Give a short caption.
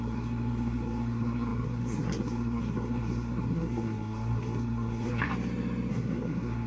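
Diesel engines of a JCB 3DX backhoe loader and farm tractors running steadily, with a few faint knocks from the digging and loading.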